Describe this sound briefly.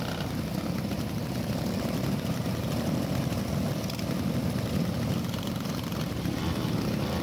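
Several small motorcycles idling together, the riders blipping their throttles so the revs rise and fall again and again.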